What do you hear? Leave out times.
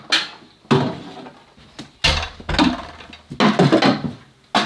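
Handling sounds of a person walking into a small room and setting up a tripod: irregular knocks, clicks and soft bumps.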